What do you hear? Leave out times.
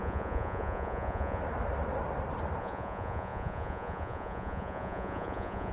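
Jet engines of a British Airways Airbus A320-family airliner at take-off thrust: a steady deep roar through the take-off roll, lift-off and climb-out.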